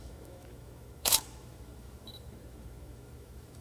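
A single DSLR shutter click about a second in, over quiet room tone.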